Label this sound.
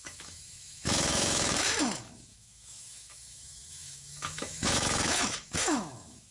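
impact wrench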